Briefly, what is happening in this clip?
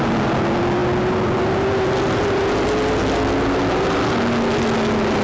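Modified race cars' V8 engines running hard around an oval track, several at once, their pitch rising and falling as they accelerate and pass. Loud throughout.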